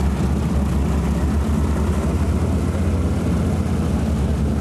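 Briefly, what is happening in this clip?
The radial engine of a WWII single-engine propeller trainer running steadily at low taxiing power, a deep, fast-pulsing drone.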